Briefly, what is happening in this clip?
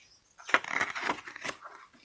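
Pages of a printed booklet being handled and turned, paper rustling with soft flicks; a pause.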